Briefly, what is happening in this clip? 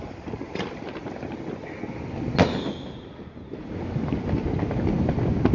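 Fireworks going off across the neighbourhood: scattered distant bangs and pops.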